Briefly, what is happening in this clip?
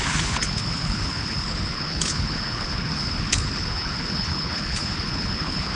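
Forest ambience.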